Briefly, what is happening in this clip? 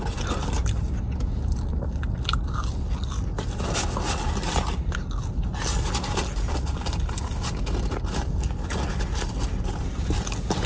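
A person chewing and crunching fried fast food close to the mic, with many small crisp crunches throughout. A steady low hum runs underneath.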